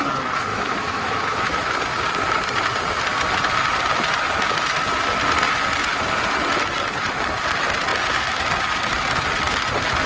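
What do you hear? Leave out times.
Yamaha R15 V3 single-cylinder motorcycle engine pulling away.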